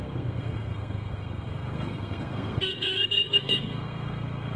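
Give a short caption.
A scooter's engine running steadily as it rides slowly through traffic.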